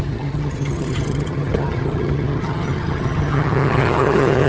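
Steady low rumble of wind and road noise from a bicycle riding along a paved road, growing louder a little past the middle.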